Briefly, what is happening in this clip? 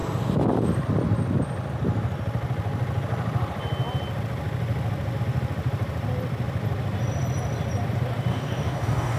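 Motorcycle engines running in traffic, heard from the rider's own bike with wind on the microphone.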